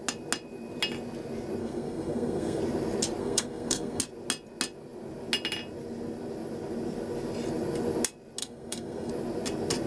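Hand hammer striking red-hot steel on an anvil in short bursts of sharp blows with pauses between them, shaping the curled end of a hand-forged steel flint striker held in tongs. A steady low hum runs underneath.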